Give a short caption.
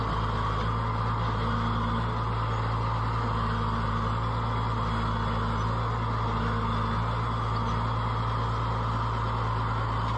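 Allis-Chalmers 200 tractor's six-cylinder diesel engine running steadily with no exhaust pipe fitted, driving the hydraulic pump while the new hoses are cycled under pressure.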